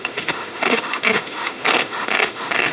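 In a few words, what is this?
spokeshave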